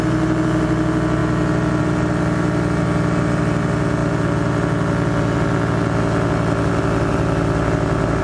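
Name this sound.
aircraft engine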